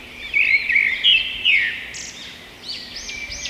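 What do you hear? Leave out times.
Songbirds chirping.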